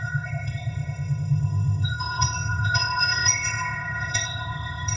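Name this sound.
wind chimes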